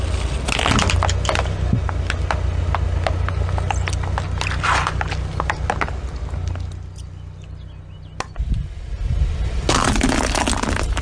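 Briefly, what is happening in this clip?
Car tyre rolling over and crushing plastic toys, with several bursts of cracking and snapping over a low steady engine rumble.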